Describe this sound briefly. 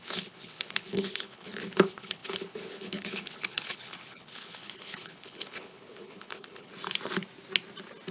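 Origami paper being folded and creased by hand: irregular crinkling and rustling with many short, sharp crackles as a flap is petal-folded and its creases pressed flat.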